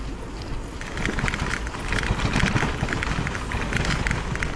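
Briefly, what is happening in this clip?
Wind and road noise from a moving bicycle.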